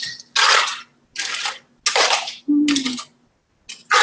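Aluminium foil pouch being pulled open and crinkled by hand, in four or five short bursts.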